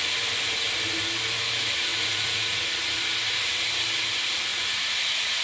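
Steady hiss of a compressed-air blast from a brass nozzle aimed at the end mill while a CNC mill cuts 440C stainless steel, with a faint low hum of the machine underneath that comes and goes.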